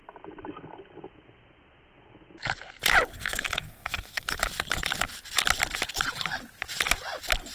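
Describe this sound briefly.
A pike striking a swimbait in front of an underwater camera.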